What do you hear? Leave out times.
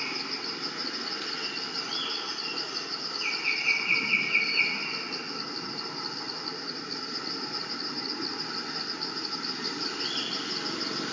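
Forest insects trilling steadily at a high pitch.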